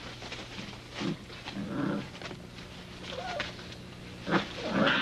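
Bouvier des Flandres puppies whimpering and yipping: scattered short, high cries, some bending in pitch, with the loudest cluster near the end.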